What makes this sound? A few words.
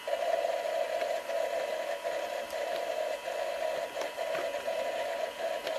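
hum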